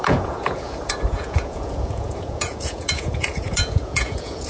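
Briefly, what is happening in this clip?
Small hard objects being handled.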